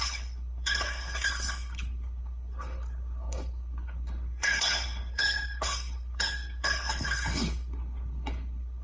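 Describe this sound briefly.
A metal spoon clinking and scraping against a stainless steel saucepan while eating from it, in runs of quick clinks with pauses between them.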